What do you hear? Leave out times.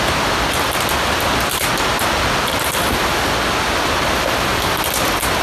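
Small scissors snipping at a thin plastic packet: scattered short clicks and snips, a few in quick little clusters, with quiet room hiss between.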